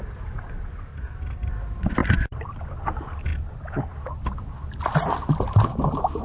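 Water sloshing and splashing close to the microphone as otters swim around it, over a low rumble, with a cluster of sharper splashes about two-thirds of the way in.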